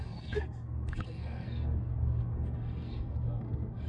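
Cloth rubbing and brushing against the camera microphone over a steady low rumble.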